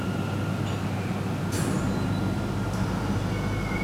Lange Winkelhaakstraat, Antwerpen, Belgium - Morning ambience.
Calm morning in Antwerpen. Bird songs, city noises, sirens wailing in the distance, air conditioning and bell sounds.
Recorded with a Sound Devices MixPre-6 and a pair of stereo LOM Usi Pro.
Vlaanderen, België / Belgique / Belgien, 19 May